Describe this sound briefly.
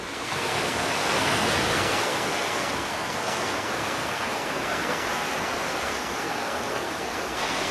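Ocean surf washing onto a sandy beach.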